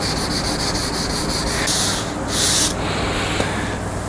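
Hand sanding block rubbed along the edge of a guitar neck's fretboard to ease its sharp edge. It makes quick, faint scratchy strokes, then two longer, louder hissing strokes about two seconds in.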